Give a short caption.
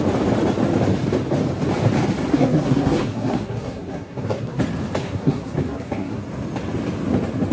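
Passenger train running at speed, heard from an open coach doorway: a steady rumble with the wheels clattering rapidly over rail joints.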